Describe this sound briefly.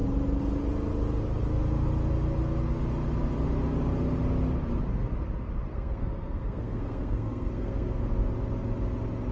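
1969 Ford Mustang's V8 with an RV cam, driven through the gears of a Tremec Magnum six-speed manual, heard from inside the cabin.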